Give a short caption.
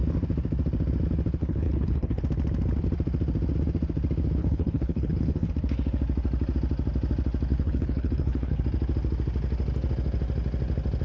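Sport ATV engine idling steadily close by.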